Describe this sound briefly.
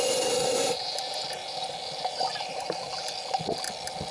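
Scuba diver breathing through a regulator underwater.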